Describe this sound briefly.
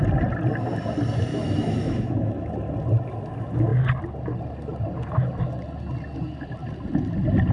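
Scuba regulator breathing heard through an underwater camera housing.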